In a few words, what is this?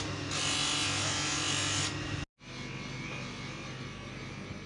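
hum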